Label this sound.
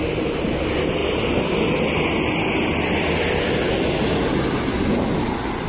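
traffic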